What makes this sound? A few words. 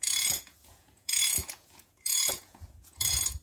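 ratchet wrench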